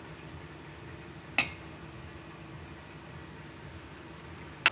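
Light clinks of a kitchen utensil against a cooking pot as saffron milk is added to the pulao: one sharp clink about one and a half seconds in and a few small clicks near the end, otherwise quiet.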